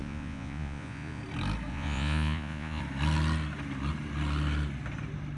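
Off-road trial buggy's engine running under load, revved up three times in a row on a steep muddy climb, each surge rising and then dropping back, the middle one loudest.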